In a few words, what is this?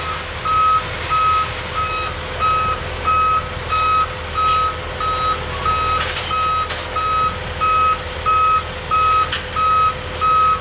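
truck backup alarm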